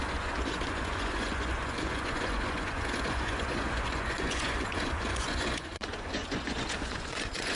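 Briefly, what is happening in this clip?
Small plastic wheels of a wheeled suitcase rolling over a gravel and dirt track.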